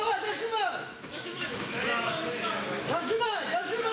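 Several men shouting at once at ringside during a boxing bout, their voices overlapping so that no words stand out.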